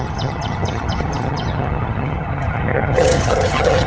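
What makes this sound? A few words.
dog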